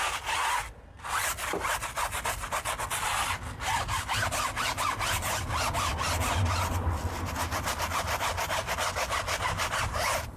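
Stiff-bristled tyre brush scrubbing a foam-covered rubber tyre sidewall in rapid back-and-forth strokes, agitating wheel and tyre cleaner foam to lift the brown grime off the tyre. The scrubbing pauses briefly about half a second in and stops just before the end.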